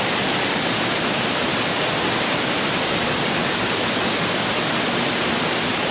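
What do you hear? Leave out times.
A cascading waterfall in heavy flow, water pouring over the rock face and crashing into the pool below in a loud, steady rush.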